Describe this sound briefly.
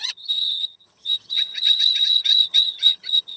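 Double-banded courser calling.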